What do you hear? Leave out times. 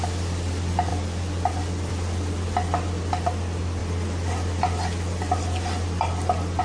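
Spatula scraping and tapping against a nonstick frying pan as a thick mango mixture is scraped out: about a dozen short, irregular clicks and scrapes over a steady low hum.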